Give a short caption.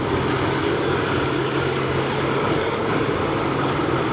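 Caterpillar 6015B hydraulic mining excavator at work: its diesel engine and hydraulics running steadily under load as the bucket digs rock and dirt and swings to load a haul truck.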